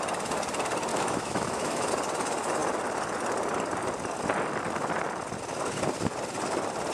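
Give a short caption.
Engine of a narrow wooden river boat running steadily under way, a loud continuous drone mixed with the rush of water and wind.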